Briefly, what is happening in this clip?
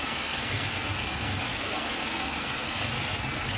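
An engine running steadily at a low idle, with voices of people around it.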